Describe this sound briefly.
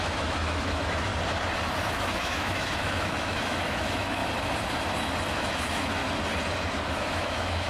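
Double-stack container well cars of a long CSX freight train rolling by over a girder bridge: a loud, steady rumble and rattle of steel wheels on rail.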